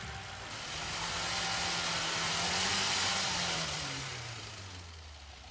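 An engine revving up over a couple of seconds, then easing back down, its pitch rising and falling under a broad rushing noise.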